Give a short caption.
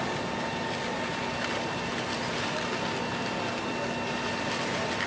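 Steady drone of heavy diesel machinery, from the Liebherr R944C excavator working the debris pile and the fire apparatus running alongside, over a constant hiss, with a few faint knocks.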